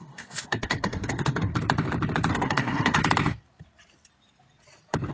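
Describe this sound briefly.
Rubber mallet tapping ceramic wall tiles to bed them into the adhesive: two long runs of rapid blows.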